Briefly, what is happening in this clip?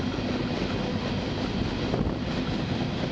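Canadian Pacific freight train rolling at speed, heard from aboard a car: a steady loud rumble and rattle of steel wheels on rail, with a faint thin whine running over it.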